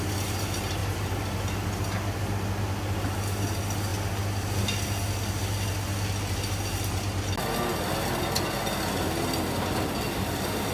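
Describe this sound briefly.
CZM EK200 rotary piling rig running, a loud steady machine sound with a strong low hum.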